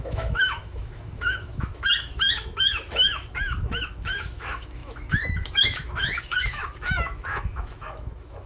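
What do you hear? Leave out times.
A litter of newborn puppies crying.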